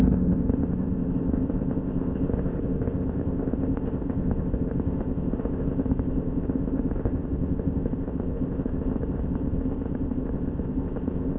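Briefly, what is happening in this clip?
Wind rushing over the microphone of a camera on a road bike riding at about 25 mph, mixed with tyre noise on the asphalt: a loud, steady rush, heaviest in the low range.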